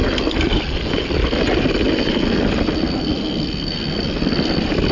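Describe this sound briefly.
Mountain bike rolling down a dirt forest singletrack: steady noise of the tyres on the trail and the bike rattling, with small knocks over roots and rocks.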